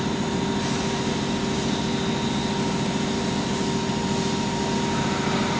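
Bridgeport VMC 800/30 XP2 CNC vertical machining center running with its Z axis being moved: a steady low machine hum with steady whining tones from the axis drive.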